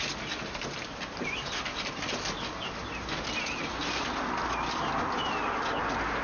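Young black grouse giving short, soft peeping calls over and over, with clicks and rustling among the willow leaves and twigs they are feeding on.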